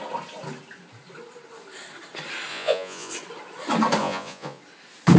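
Toilet flushing, the water rushing in uneven surges, with a short loud knock near the end.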